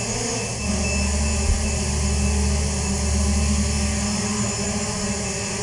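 Small quadcopter drone flying, its propellers giving a steady buzzing whine made of several held tones. A deeper low rumble swells from about half a second in to nearly four and a half seconds in, the loudest part.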